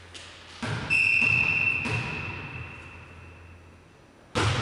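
Volleyball referee's whistle blown once, a steady high blast about a second in that fades into the hall's echo, after a couple of soft thuds. Near the end comes a loud sharp smack of a ball being struck, ringing around the sports hall.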